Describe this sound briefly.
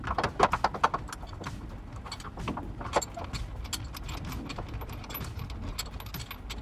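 Loose metal hardware, bolts, washers and brackets, clinking and rattling as it is handled.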